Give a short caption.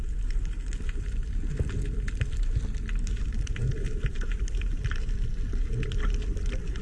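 Muffled underwater rushing and gurgling picked up by a camera in a waterproof housing as a snorkeler swims.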